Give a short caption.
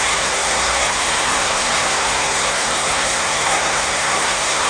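Steady rain falling on a wet street, an even hiss with no distinct drops, splashes or passing cars standing out.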